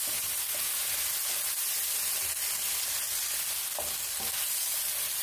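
Diced potatoes sizzling as they fry in oil in a wok, turned with a wooden spatula that knocks against the pan now and then, with one sharper knock about three and a half seconds in.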